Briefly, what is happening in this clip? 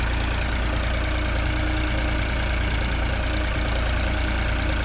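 New Holland 3630 tractor's three-cylinder diesel engine running steadily under load while pulling a disc harrow through the soil.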